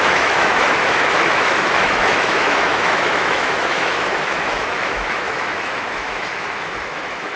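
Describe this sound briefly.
Concert audience applauding the moment the piano stops.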